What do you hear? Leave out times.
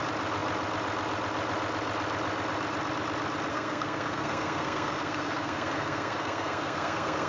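The County 1124 tractor's six-cylinder Ford diesel engine runs steadily while its loader crane's hydraulics work, lifting logs.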